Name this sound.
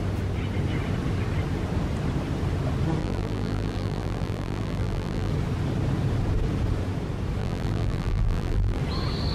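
birds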